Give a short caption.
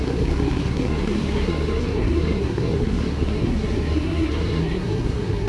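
Rental go-kart's small engine running under load as the kart laps, its pitch rising and falling as it speeds up and slows through the corners.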